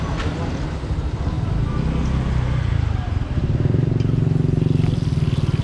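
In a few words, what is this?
engine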